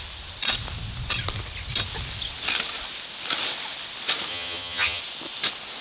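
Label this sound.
garden hoe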